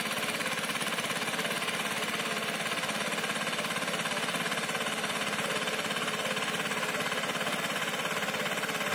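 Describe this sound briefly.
Power tiller's single-cylinder diesel engine running steadily with a rapid knocking chug as it works the field, growing a little louder as it comes nearer.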